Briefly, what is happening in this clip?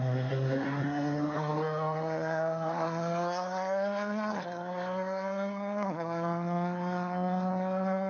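Ford Fiesta R5 rally car's turbocharged four-cylinder engine accelerating hard, its pitch climbing steadily.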